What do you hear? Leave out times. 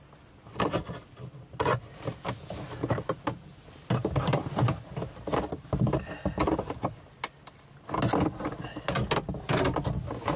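Irregular plastic clicks, knocks and snaps as a plastic pry tool works along the Mercedes-Benz GLA's dashboard centre-speaker grille and pops its clips loose.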